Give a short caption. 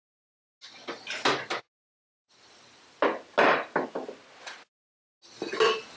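Dishes and cutlery clinking and knocking on a table as it is laid and food is served.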